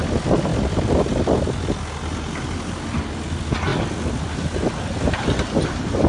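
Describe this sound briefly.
JCB 3CX backhoe loader's diesel engine running steadily under load.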